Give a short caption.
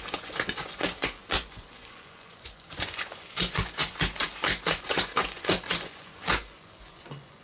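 Sticky slime mixed with Floam foam beads being kneaded and pulled apart by hand, giving wet clicks and crackles.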